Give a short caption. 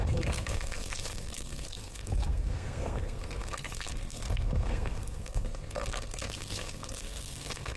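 Wet gym chalk paste squeezed and kneaded in bare hands.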